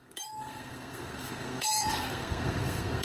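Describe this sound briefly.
Hammer striking a metal stake driven into the ground.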